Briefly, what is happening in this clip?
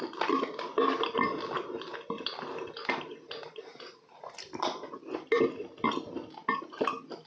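Close-up eating sounds: wet chewing and slurping of saucy braised chicken, with several louder wet bursts, and chopsticks and a spoon clicking against the dishes throughout.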